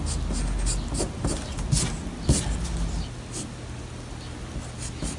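Pencil scratching quietly on paper in short, irregular sketching strokes, busier in the first half and thinning out later.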